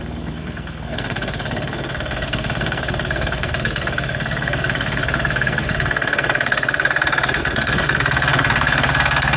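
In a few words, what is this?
diesel engine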